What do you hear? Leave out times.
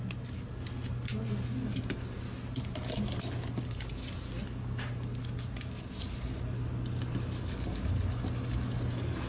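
Light, scattered clicks and taps of the opened Logitech MX Anywhere 3 mouse's plastic parts and small screws being handled during reassembly.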